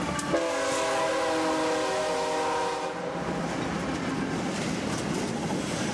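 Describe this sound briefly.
CSX locomotive air horn sounding three long blasts as a light engine move of six diesel locomotives approaches.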